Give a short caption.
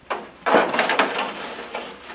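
Irregular knocks, bumps and clatters of objects being handled and moved, a dozen or so sharp hits spread unevenly with shuffling between them.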